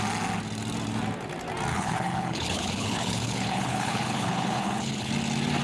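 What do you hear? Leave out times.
Demolition derby truck engines running hard, their pitch rising and falling as the drivers rev them.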